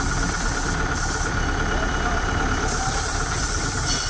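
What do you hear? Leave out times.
Diesel tractor engine idling steadily, a low hum with a steady high whine over it.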